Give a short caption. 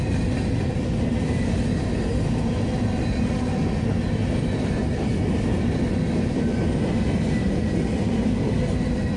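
Union Pacific freight train of covered hopper cars passing close by: a loud, steady rumble of steel wheels running on the rails.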